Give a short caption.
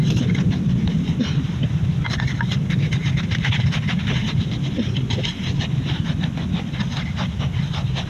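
A ramba, a small hand hoe, chopping and scraping dry, clumpy soil between seedlings: irregular short knocks and gritty scrapes over a steady low rumble.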